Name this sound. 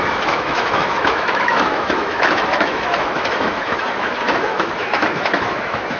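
miniature train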